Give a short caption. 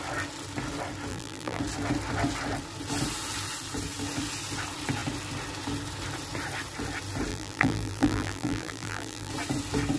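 Menemen of eggs, tomatoes and peppers sizzling in a frying pan while a spatula stirs and scrapes through it, with frequent light clicks against the pan.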